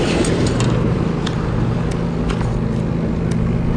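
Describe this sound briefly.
Steady low rumble of road traffic, with a few light clicks scattered through it.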